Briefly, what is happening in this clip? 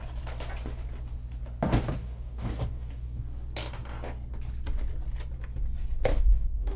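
Cardboard collector box and its clear plastic window insert being handled and pulled apart: irregular clicks, taps and crinkles, over a steady low hum.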